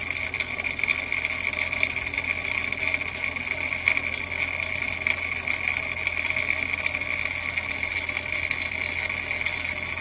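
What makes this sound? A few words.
rain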